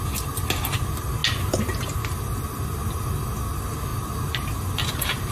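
Cooking oil poured from a bottle into an empty nonstick frying pan, trickling and dripping, with a few light clicks from handling the bottle, the sharpest about a second in. A steady low hum runs underneath.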